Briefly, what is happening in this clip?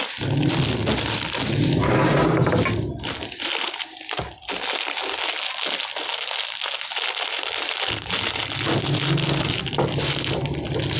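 Plastic packaging crinkling as small parts are unwrapped and handled, with light clicks and knocks of parts on a wooden table.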